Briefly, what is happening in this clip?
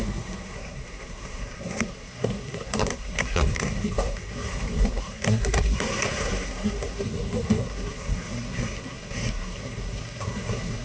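Strong wind buffeting the microphone and water rushing past the hull of a Flying 11 sailing dinghy driven hard in 20–25 knot winds, with scattered knocks and clatters from the boat.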